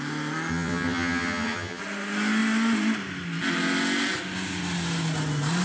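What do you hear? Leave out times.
Citroen Saxo rally car's engine revving hard at full throttle. Its pitch climbs and drops again and again with gear changes and lifts for corners as it passes.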